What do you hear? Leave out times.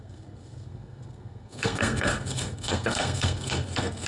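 A brush scrubbing the surface of a car ECM circuit board to clean it: two bouts of quick back-and-forth scratchy strokes.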